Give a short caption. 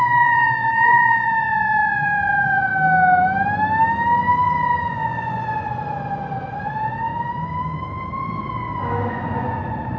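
Aerial ladder fire truck's siren winding up and slowly falling in pitch, over and over.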